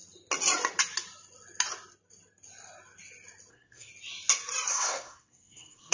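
A cooking utensil knocking and scraping against a pot in several short bursts, with one longer scrape near the end, as food is stirred.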